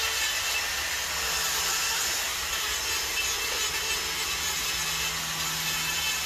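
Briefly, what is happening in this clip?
Die grinder with a carving burr cutting into a wood log: a steady motor whine with the scratchy rasp of wood being ground away.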